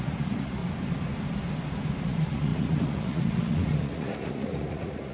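Steady low rumble inside a passenger carriage of the NSW XPT train running along the track, with a few faint light clicks.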